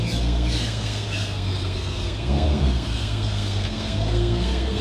Am Leystapel, Thunmarkt, Köln - rush hour /w Rose-ringed parakeet
gathering place of Rose-ringed parakeets (Halsbandsittich, Kleiner Alexandersittich, Psittacula krameri). There are thousands living in Cologne. At this place near a busy road, hundreds of them gathering in a few trees in the evening.
(Sony PCM D50)